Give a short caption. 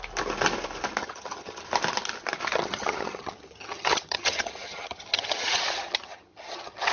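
Plastic popcorn bag crinkling as a hand rummages in it for popcorn, with chewing of the popcorn in between.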